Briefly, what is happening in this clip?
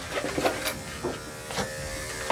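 Electric dog-grooming clippers with a #10 blade running steadily through a matted poodle coat, with scattered clicks and knocks.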